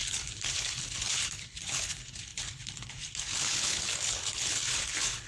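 Small plastic bags of diamond-painting drills crinkling irregularly as they are handled.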